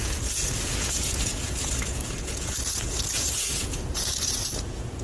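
A run of short crinkling, rustling noises, most of them bunched in the second half, over a steady low rumble.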